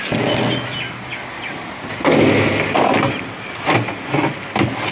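Plastic inner spin drum of a hydro-extractor being handled and set into the dryer: scattered scrapes and a few light knocks and clicks.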